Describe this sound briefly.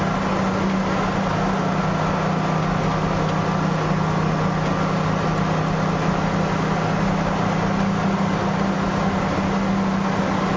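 Detroit Diesel 6-71 two-stroke inline-six diesel of a Seagrave fire engine, heard from inside the cab, pulling steadily down the road.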